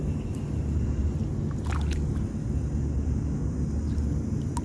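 Steady low rumble, with a few faint clicks and scrapes as a bare hand digs through wet tidal mud and shells for clams.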